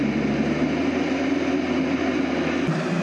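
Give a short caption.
Diesel engine of a forestry tractor (skidder) with a hydraulic grapple crane, working under load, its revs rising and falling again and again as the crane handles branches.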